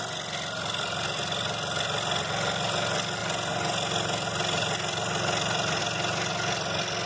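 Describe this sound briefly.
Scroll saw running, its reciprocating blade cutting small inside openings through 3/4-inch pine.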